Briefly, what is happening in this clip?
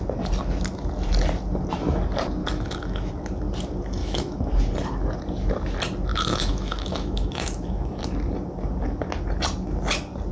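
Close-miked chewing and crunching as fried food is bitten and eaten by hand, with crisp crunches coming in clusters.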